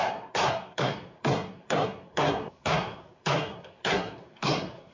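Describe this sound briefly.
Steady hand-hammering.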